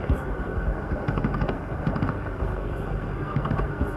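Scattered light clicks from a computer keyboard in a few quick groups, over a low steady hum.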